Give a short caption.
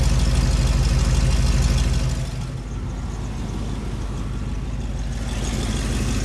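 Dodge Durango's V8 idling steadily through a Magnaflow exhaust with aftermarket headers, a deep even exhaust note.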